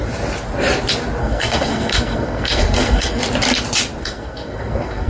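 Close-miked eating sounds: chewing a mouthful of spicy stir-fried ramyeon noodles, with a string of sharp, irregular wet mouth clicks and smacks.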